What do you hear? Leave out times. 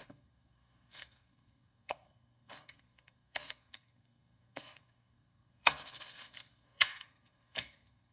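Pencil writing on paper: short, irregular scratching strokes.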